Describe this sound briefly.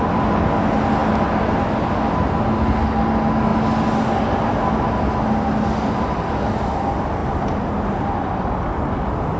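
Steady road traffic noise from the bridge and elevated expressway overhead.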